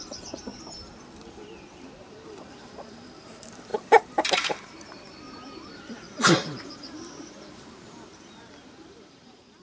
Võnnu Parish, Tartu County, Estonia - Animal farm, chickens
visiting the animal farm with the kids